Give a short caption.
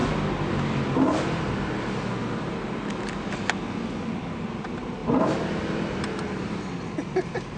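BMW M3 engine heard from inside the cabin.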